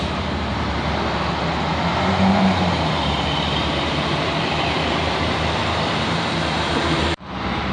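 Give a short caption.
Tour buses' diesel engines running as they drive past on a road, a steady low engine drone mixed with road noise.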